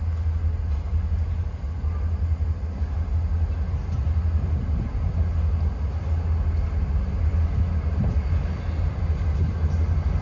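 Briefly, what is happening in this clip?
Diesel freight locomotive approaching slowly.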